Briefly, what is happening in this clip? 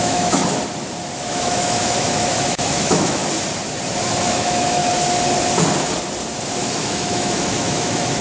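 Sheet-metal cut-to-length line running.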